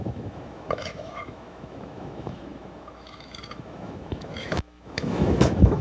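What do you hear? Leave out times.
A spoon scraping and knocking against a mixing bowl and a metal loaf pan as thick bread batter is scooped into the pan.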